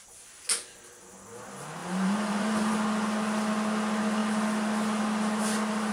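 Two clicks, then a welding machine's cooling fan spinning up: a rising hum that settles about one and a half seconds in into a steady whirring drone as the welder is switched on ready to weld.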